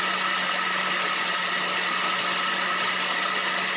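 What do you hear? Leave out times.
Countertop blender running steadily, grinding softened rice and water into a milky mix for horchata, with a steady motor hum under the whirring.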